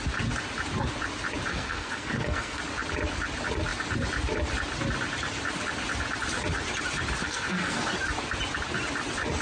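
A nursing sow grunting in short, low grunts about twice a second while her newborn piglets suckle, the rhythmic grunting that goes with milk let-down. A fast, even high chatter runs underneath.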